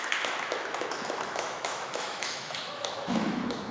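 Scattered sharp taps at an uneven pace, then a single heavy thud about three seconds in as a foot lands on the podium box.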